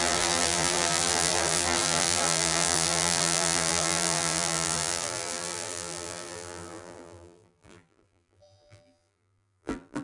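A Monsieur Cuisine Connect food processor on its turbo setting grinding chunks of Parmesan at full speed: a loud grinding whir over the motor's hum. It cuts out about four and a half seconds in and the blade spins down over about two seconds. Near the end there is a faint short tone, then a knock as the lid is handled.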